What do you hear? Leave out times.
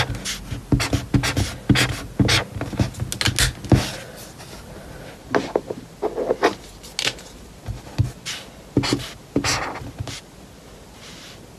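Highlighter marking paper.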